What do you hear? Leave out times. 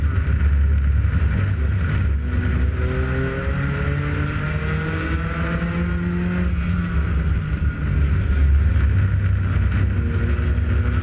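Onboard sound of a U-Car class race car at racing speed on a short oval.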